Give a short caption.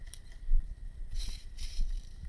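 Rustling, bumps and handling noise on a head-mounted action camera as an airsoft player moves through brush, with scattered sharp clicks.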